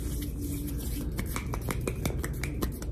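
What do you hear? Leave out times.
ASMR hand sounds: bare hands and fingers rubbing, brushing and pressing together close to the microphone, making many small dry crackles and clicks of skin on skin.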